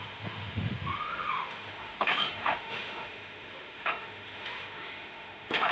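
A wooden spatula scraping soya vorta around a non-stick kadai, then knocking sharply against the pan or plate about four times.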